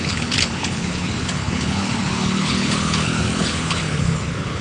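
Street traffic: motorbike and scooter engines running as they pass, with a low engine drone that builds about one and a half seconds in and fades near the end.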